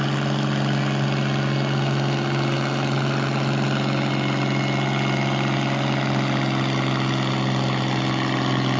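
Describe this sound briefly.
An antique farm tractor's engine running steadily under load as it pulls a weight-transfer sled, holding a nearly even pitch and growing louder as it comes alongside.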